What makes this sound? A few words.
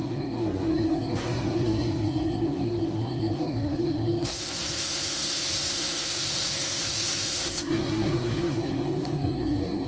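spray gun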